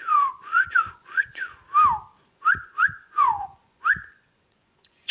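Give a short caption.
Whistling in short phrases of up-and-down gliding notes, with sharp clicks scattered between and among them.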